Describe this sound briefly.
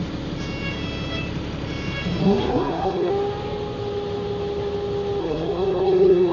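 Loud gear whine from a bus's ZF six-speed automatic gearbox behind a CAT C7 diesel, heard from inside the bus. The whine falls in pitch as the bus slows, briefly wavers and fades.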